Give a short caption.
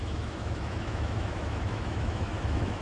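2000 Jeep Wrangler TJ's 4.0-litre straight-six idling steadily, breathing through a velocity stack on its open throttle body.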